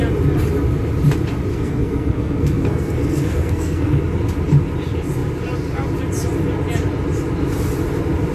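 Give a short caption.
Regional train running at speed, heard from inside the passenger cabin: a steady low rumble from the wheels and running gear, with a faint steady hum from the drive and occasional light clicks.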